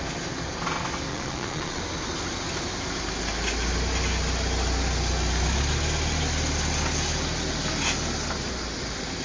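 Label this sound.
forklift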